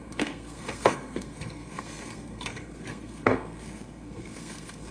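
Plastic wrap crinkling as it is cut with a utility knife and pulled off a metal part, with a few sharp knocks as things are set down on a wooden bench.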